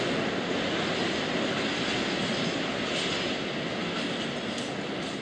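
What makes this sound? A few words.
freight train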